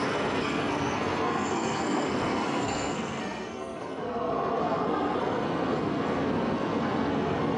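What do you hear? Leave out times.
Tohoku Shinkansen trains at a station platform. First, an E2 series train moves past with high squealing tones over its running noise.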